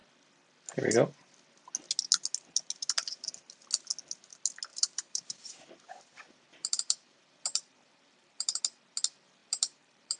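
Computer keyboard typing: quick, irregular key clicks from about one and a half seconds in as a command is typed at a terminal. About half a second in comes one brief, louder vocal sound from the typist.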